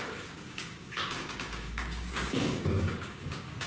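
A few soft thuds and knocks of a person shifting and stepping on a hard floor, the two louder thuds close together about two and a half seconds in.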